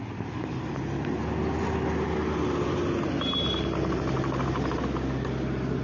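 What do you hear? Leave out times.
A car running on the road.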